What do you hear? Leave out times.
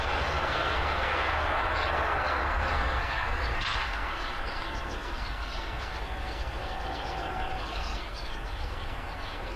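Claas Axion 960 tractor's six-cylinder diesel engine running steadily under load while pulling an eight-furrow mounted plough with packer through the soil.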